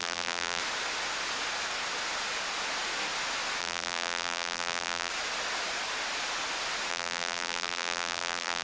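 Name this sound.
waterfall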